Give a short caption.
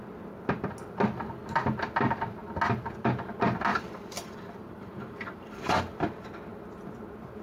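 Plastic colour laser toner cartridge being handled and put back together by hand: irregular clicks, snaps and knocks of its plastic parts against each other and on the wooden bench, coming in clusters.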